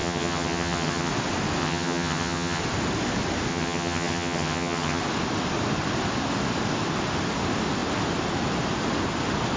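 Hog's Back Falls on the Rideau River: a heavy flow of white water pouring over the rock ledges and churning through the rapids, a loud, steady rush.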